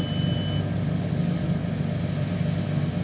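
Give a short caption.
A 10-watt diode laser cutter running as it cuts solder-stencil pads: a steady low hum.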